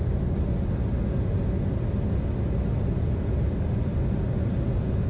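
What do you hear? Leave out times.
Steady cabin noise of an Embraer ERJ-170 airliner in flight: an even drone of its twin CF34-8E turbofans and rushing air, heaviest in the low rumble and unchanging throughout.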